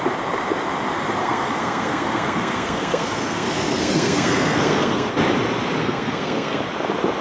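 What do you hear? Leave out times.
Surf washing in over a pebble beach in a continuous rush of water that swells louder with each incoming wave, a few times over.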